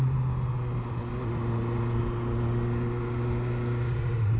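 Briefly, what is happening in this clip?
BMW S1000R's inline-four engine running under way, its pitch rising and falling with throttle and gear changes.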